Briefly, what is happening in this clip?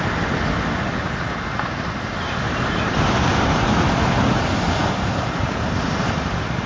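Surf washing onto a sandy beach, mixed with wind rumbling on the microphone.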